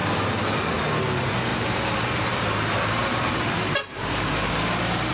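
Heavy diesel engines of trucks or the recovery excavator running loudly and steadily under load. About three and a half seconds in there is a sharp click with a brief dropout.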